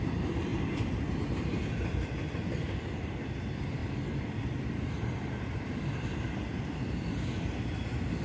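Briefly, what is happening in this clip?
Florida East Coast Railway intermodal freight cars rolling past: a steady rumble of steel wheels on the rails from flatcars carrying containers and highway trailers, with brief high-pitched wheel squeals.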